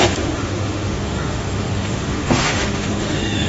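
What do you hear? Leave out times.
A few scattered knocks and taps as the plywood bending form and the sapling wired to it are handled, over a quiet outdoor background with a steady faint high whine and two short chirps.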